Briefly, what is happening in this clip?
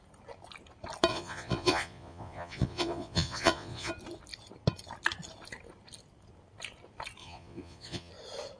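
Close-miked chewing and biting of a fried chicken drumstick, with irregular sharp clicks and wet mouth smacks.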